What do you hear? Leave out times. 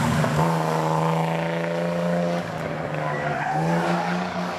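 A car engine held at high revs as the car slides through a corner, its note climbing, holding, dipping briefly and climbing again, with tyres squealing. It opens with a loud rough exhaust rumble.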